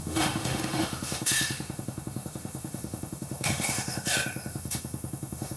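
Steel slotted spoon and wire strainer clinking against a steel kadhai several times as fried pieces are lifted out of the oil. Under the clinks runs a steady low hum.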